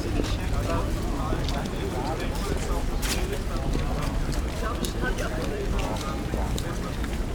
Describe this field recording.
soundwalk during the 25th anniversary of the fall of the berlin wall, the city, the country & me: november 9, 2014